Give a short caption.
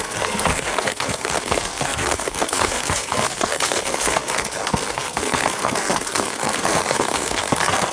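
Horses walking on a dirt and gravel trail: a steady run of hoof clip-clop from the ridden horse and the one just ahead.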